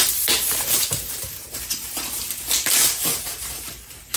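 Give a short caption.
Plastic packaging bags rustling and crinkling as monitor stand parts are pulled out of them. Several sharp knocks and clunks follow as the metal stand pieces are handled and set down on a wooden desk.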